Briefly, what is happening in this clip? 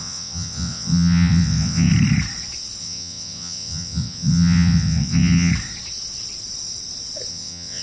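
Gorilla calls.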